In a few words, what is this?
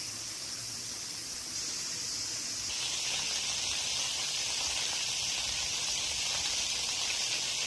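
waterfall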